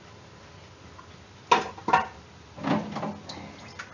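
Oysters knocking and clattering in a metal pot as it is handled. Two sharp clinks come a little under two seconds in, then a brief rattle and a few small clicks.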